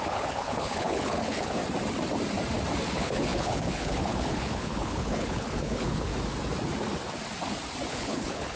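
Water splashing and spraying off the front tyre of a Mahindra TUV300 as it wades through a shallow stream, with the engine running under the rush. The splashing eases off near the end.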